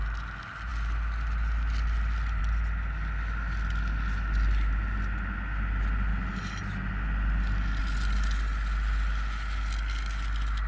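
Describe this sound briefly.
Radio-controlled CAT compact track loader running: a steady high motor whine, with its rubber tracks and bucket scraping and crunching over loose gravel ballast.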